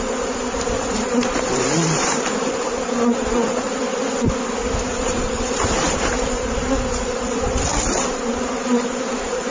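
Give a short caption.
Honeybees buzzing around an opened hive in a steady hum. Scattered knocks and rustles come from hive boxes and covers being handled.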